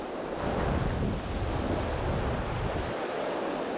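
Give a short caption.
Fast river rushing over rocks.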